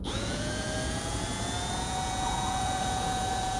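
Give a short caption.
Cordless drill backing long Torx-head screws out of a cured urethane-foam body form, in several short runs with a whining motor.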